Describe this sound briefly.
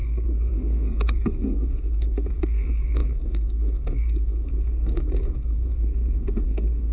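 Mountain bike riding over a sandy dirt trail, heard through a camera mounted on the bike: a loud, steady low rumble of wind and riding noise on the microphone, with frequent sharp rattles and knocks as the bike goes over bumps.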